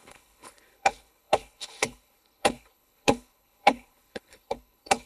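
A blade chopping into a wooden log: eight sharp, woody strikes about half a second apart, starting about half a second in and stopping shortly before the end.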